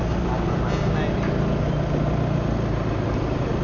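A car engine running with a steady low hum, under faint voices.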